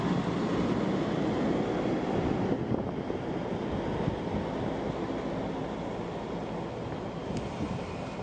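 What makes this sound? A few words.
truck engine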